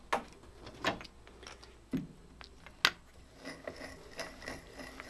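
A few separate knocks and clicks, then the light, quick ticking of a hand-cranked egg-beater drill's gears turning as the bit bores into the wooden gunstock.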